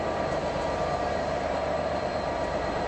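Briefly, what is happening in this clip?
Class 67 diesel-electric locomotive, with its EMD V12 two-stroke engine, idling while standing at the platform.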